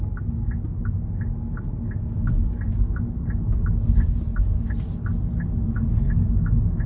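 Rumble of engine and road noise inside a Kia's cabin as it pulls away through a turn, with the turn signal ticking steadily about three times a second.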